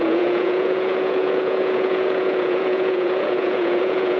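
Can-Am Maverick X3 side-by-side's turbocharged three-cylinder engine running at high, steady revs, its pitch rising a little at the start and then holding level, over road and wind noise in the open cockpit.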